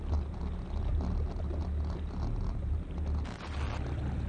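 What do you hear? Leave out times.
Steady low rumble of wind and water noise on a fishing kayak's camera.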